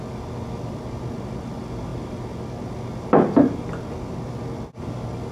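A man drinking beer from a glass, heard mostly as quiet room tone, with two short sounds close together about three and a half seconds in.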